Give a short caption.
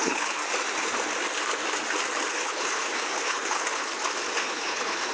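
Water rushing and splashing steadily, as of a fast stream or small waterfall.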